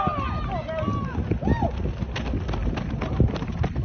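Spectators shouting and cheering during the race, then, about halfway through, a quick run of sharp footfalls as sprinters in spiked shoes pass close by on the track.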